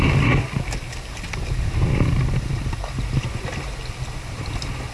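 Steady low rumble with scattered light clicks and knocks of fish being handled by hand in a wooden boat's hull.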